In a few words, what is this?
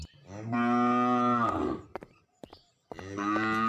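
cow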